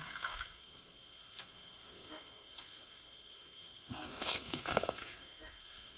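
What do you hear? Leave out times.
Steady chorus of insects, a shrill high-pitched hum that holds through, with a few scattered sharp clicks and knocks.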